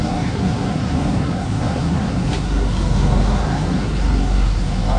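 Fischer Panda marine diesel generator running down after being switched off: its steady note holds for about two seconds, then falls in pitch while a low rumble builds as the engine slows to a stop.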